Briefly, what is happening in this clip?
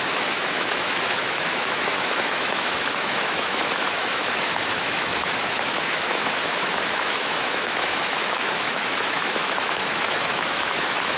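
Steady rain.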